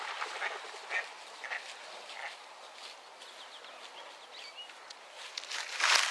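Ducks quacking now and then over footsteps and rustling through brush, with a louder burst of rustling about six seconds in.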